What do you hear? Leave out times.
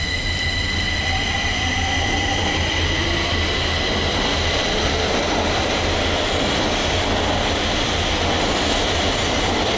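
Stockholm Metro C6 electric train running on the rails.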